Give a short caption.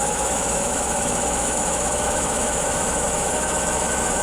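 Steady high-pitched chirring of grass insects, such as crickets, over a faint steady engine hum from a distant tractor that is approaching.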